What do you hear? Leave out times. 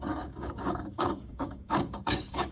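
Hand work on a Honda ATC90 clutch: metal clutch parts clicking, knocking and rubbing as the assembly is worked down into place.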